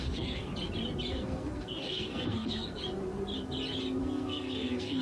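Many exhibition budgerigars chirping and chattering together.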